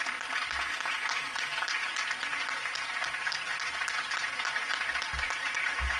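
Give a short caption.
Audience applauding, faint and spread out.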